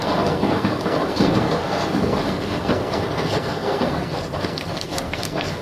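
Light, scattered tapping and scraping of a small plastic cup against a wooden spatula over a stainless steel bowl as sesame seeds are knocked out onto ground pork, with a few sharper clicks near the end.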